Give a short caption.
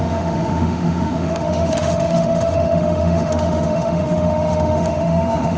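Steady supermarket hum from open refrigerated display cases: a low drone with two steady higher tones held throughout.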